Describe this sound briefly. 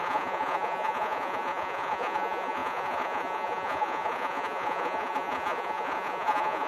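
Steady hiss with a constant mid-pitched hum tone running under it.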